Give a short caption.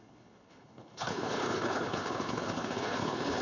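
Gas engine of an old Wright reciprocating saw being started: two short bursts.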